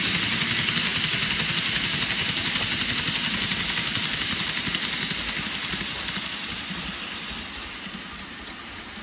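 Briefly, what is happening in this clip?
N-gauge TOMIX Twilight Express Mizukaze model train running on track: a steady whirring rattle of wheels and motor.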